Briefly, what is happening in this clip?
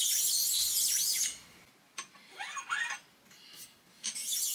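A flat dressing stone is stroked back and forth over a machined aluminium mounting surface and makes a hissing scrape.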